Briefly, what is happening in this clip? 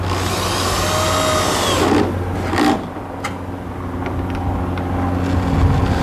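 Power drill running under load into pressure-treated lumber overhead.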